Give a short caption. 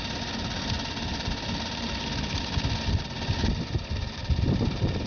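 Super 8 film projector running with a fast, steady mechanical clatter and whine, over a low rumble of wind on the microphone.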